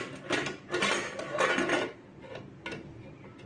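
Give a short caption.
Stainless steel pressure cooker lid being fitted and closed.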